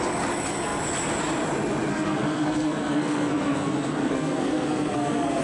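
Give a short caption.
Cabin noise of a Turin Metro VAL 208 rubber-tyred driverless metro car running in the tunnel.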